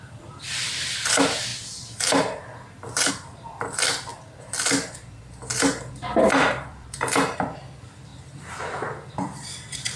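Eight sharp kitchen knocks, about one a second, from a utensil striking a hard surface in food preparation, with a short hiss just before the first and a few fainter clicks near the end.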